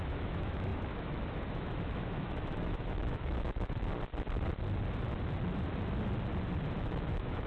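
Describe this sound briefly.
Loud, steady static hiss from an analog FPV video receiver's audio channel, with a rumbling low end and no distinct motor tones.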